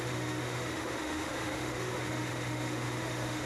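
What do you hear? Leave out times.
A steady low machine hum under a constant hiss.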